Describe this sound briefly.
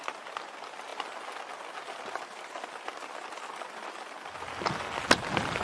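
Steady rain with scattered drops ticking.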